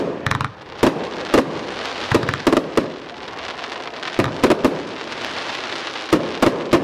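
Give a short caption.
Fireworks cake firing its shots: about a dozen sharp bangs of bursting salutes at uneven intervals over a continuous hiss.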